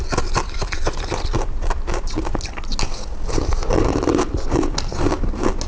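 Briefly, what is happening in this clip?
Freezer frost sprinkled with buckwheat being bitten and chewed close to the microphone: dense, irregular crunching and crackling throughout, in louder clusters with each mouthful.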